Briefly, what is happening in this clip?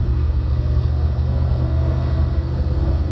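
Steady low rumble from a roofless car driving on a rough dirt road: engine, wind and road noise heard inside the open cabin. Short bits of voices come through a few times.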